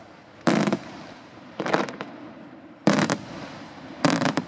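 Aerial firework shells bursting in sequence: loud bangs about a second apart, with a cluster of smaller cracks in between, each bang followed by a brief echo.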